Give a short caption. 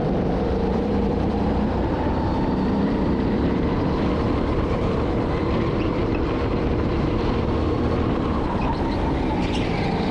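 Go-kart engine running under load, heard onboard, its pitch rising and falling smoothly as the throttle opens and closes through corners.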